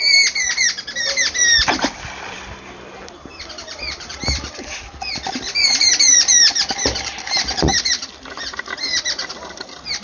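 Runs of short, high-pitched, falling chirps, several to a second, coming in bursts. Three sharp knocks come through them, the loudest about seven and a half seconds in.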